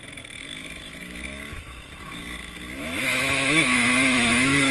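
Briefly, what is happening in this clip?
Kawasaki KDX200 two-stroke single-cylinder dirt bike engine, heard from a helmet-mounted camera.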